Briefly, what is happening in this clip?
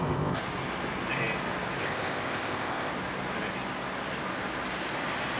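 Steady road and engine noise heard from inside a moving car's cabin, with a low steady hum underneath.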